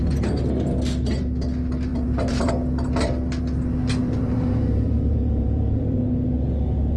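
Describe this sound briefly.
Tow truck's engine running with a steady drone, overlaid by frequent metallic clicks and rattles.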